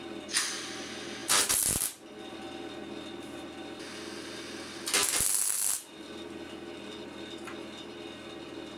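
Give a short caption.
Electric welding of a sheet-steel patch onto a car fuel tank.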